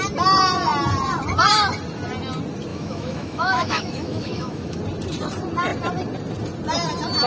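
Several people talking and calling out inside a minibus cabin, over the steady hum of the engine and road noise.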